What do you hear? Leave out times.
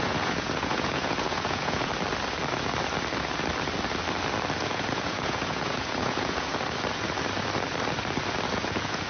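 Steady rain falling: a dense, even patter of countless drops that holds without a break.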